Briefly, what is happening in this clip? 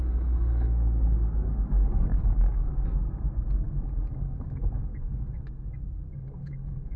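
A car's engine and tyre noise heard from inside the cabin while driving through town streets.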